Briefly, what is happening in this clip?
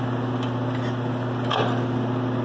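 Ratchet wrench with a socket extension clicking and clinking against the engine's oil drain plug as it is worked loose.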